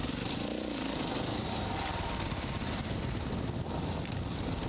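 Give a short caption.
Dirt bike engine running while being ridden, the note rising and falling with the throttle.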